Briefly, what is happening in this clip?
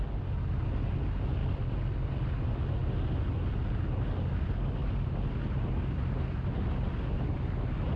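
BMW R1200GS Adventure's boxer twin engine running steadily under way, with wind rushing over the camera microphone.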